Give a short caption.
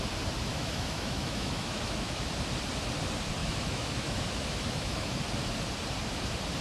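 A large waterfall in full flow: heavy water pouring down and crashing into its plunge pool, a dense, steady rushing noise with a deep rumble underneath.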